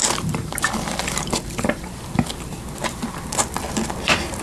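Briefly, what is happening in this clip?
Hands tearing a slice off a thick gorgonzola pizza: the crust and bread crackle and rip as they pull apart, with a few sharper crunches scattered through.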